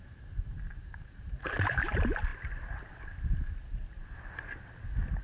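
Splash of a bluegill released back into a hole in the ice, about two seconds in, followed by a couple of quieter water and handling sounds.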